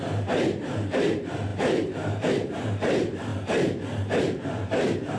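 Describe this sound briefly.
A circle of men performing a Sufi hadra, chanting the dhikr together in a fast, even rhythm.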